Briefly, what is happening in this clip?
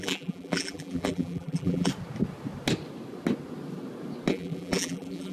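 Masonry chisel struck repeatedly with a mallet, scoring a line across a stone edging block so it can be cut.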